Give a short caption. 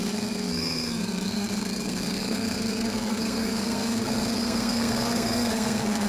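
FPV quadcopter's brushless motors and propellers whining in flight, heard from the camera on the quad itself. It is a steady, loud drone with a low hum and a high whine whose pitch wavers up and down as the throttle changes.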